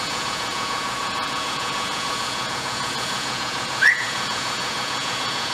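Heavy construction machinery running steadily, a noisy hum with a few thin high whining tones. About three and a half seconds in, a single short squeak rises in pitch and is the loudest sound.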